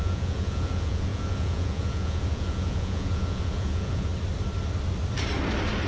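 Heavy diesel machinery engine running steadily, with a backup alarm beeping about one and a half times a second; the beeping stops about four and a half seconds in, and a rushing hiss comes in near the end.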